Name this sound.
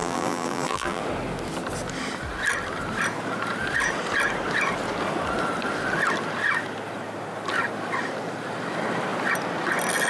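fishing reel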